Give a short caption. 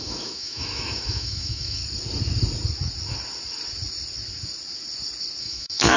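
Insects droning steadily in the forest canopy.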